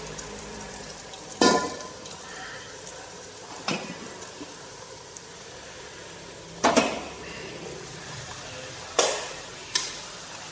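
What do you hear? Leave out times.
Leafy greens sizzling as they are stir-fried in hot oil in a pan on a gas burner, tossed with chopsticks. Sharp knocks and clanks of utensils and cookware come now and then.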